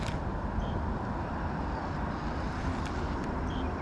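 A steady low rumble of outdoor background noise, with a few short, faint high chirps now and then.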